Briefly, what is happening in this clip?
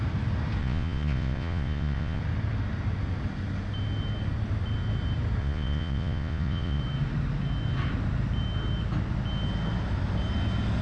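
Heavy diesel machinery engine running steadily.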